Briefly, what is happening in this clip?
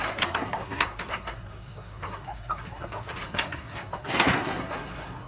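A flock of white broiler chickens clucking and calling in scattered short bursts.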